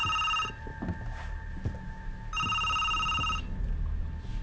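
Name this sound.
mobile phone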